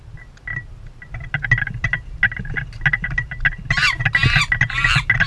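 Wind rumbling on the microphone of a selfie-stick camera as its holder walks, with scattered clicks of handling. From about three and a half seconds in, high-pitched giggling and laughter from young people comes in.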